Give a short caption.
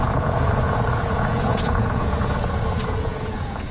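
Road and running noise of a 2018 Mitsubishi Outlander on the move, heard from under the car by its rear suspension: a steady low rumble with a faint whine.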